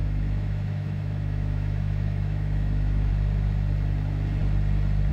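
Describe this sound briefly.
A steady low hum.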